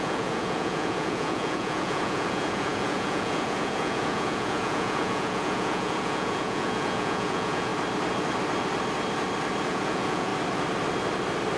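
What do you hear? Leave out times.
Loud, steady engine-room noise from a Great Lakes freighter's diesel machinery running: a dense, even drone with faint high whines on top that holds at one level throughout.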